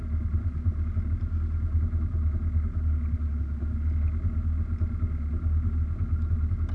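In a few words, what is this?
boat engine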